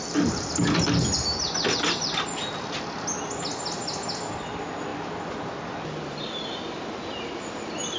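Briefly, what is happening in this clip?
Forest birds singing over and over in high, repeated trilling phrases, over a steady background hiss.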